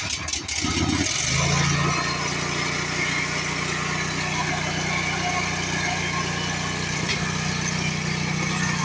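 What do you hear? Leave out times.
Engine of a home-built zero-turn mower, built from a Toro TimeCutter, is started.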